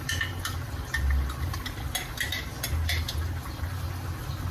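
Scattered light clinks and taps of a utensil against a glass jar and glass bowl as thick Alfredo sauce is scooped out, in two small clusters, over a low steady hum.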